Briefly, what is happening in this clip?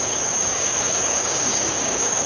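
Steady, high-pitched insect chorus of crickets and similar insects, running without a break.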